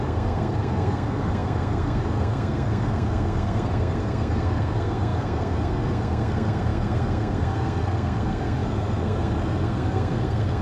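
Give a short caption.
Steady cockpit noise of a fighter jet in flight.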